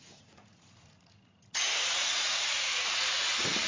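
Brand-new Doliz BA730 4-inch electric angle grinder (720 W, rated 12,000 rpm), no disc fitted, switched on about halfway through for a first test run. It starts suddenly and runs steadily at full speed with a rushing noise without a clear pitch; before that, light handling of the tool.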